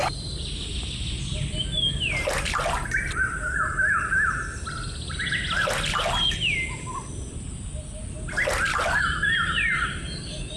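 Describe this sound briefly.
Small birds chirping in short repeated phrases over a steady hiss, with splashes and trickles of water as a tiny metal scoop dips into and pours from a toy pool.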